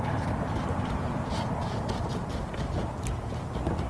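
Small pebbles clicking and shifting as hands spread gravel and press it down into a shallow terracotta saucer, a few faint clicks over a steady low rumble.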